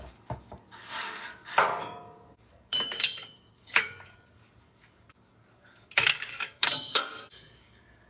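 Metal wrench clinking against the exhaust while the front oxygen sensor is loosened from the exhaust pipe: a series of sharp metallic clinks, a few ringing briefly, with handling noise between.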